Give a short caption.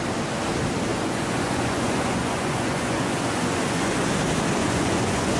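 Ocean surf breaking among shoreline rocks and washing up a sandy beach.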